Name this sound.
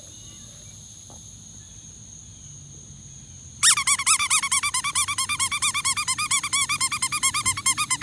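squeaky toy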